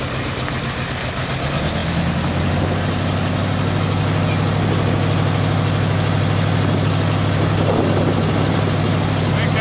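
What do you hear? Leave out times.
1974 International Harvester L800 truck engine running, growing louder as the truck comes closer.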